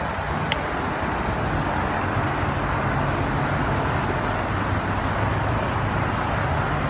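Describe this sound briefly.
Steady outdoor background noise: a low rumble with hiss over it.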